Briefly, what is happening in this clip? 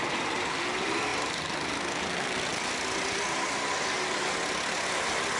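Several motorcycle engines idling together, a steady, loud mechanical drone.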